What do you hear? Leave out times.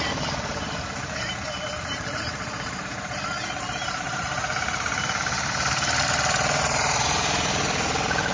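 Small single-cylinder engines of two-wheel tractors (motokultivators) pulling trailers, chugging as they drive past one after another; the sound swells and fades several times as each one nears and passes.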